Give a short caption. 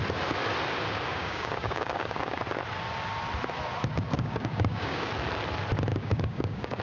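Aerial fireworks show: dense, continuous crackling.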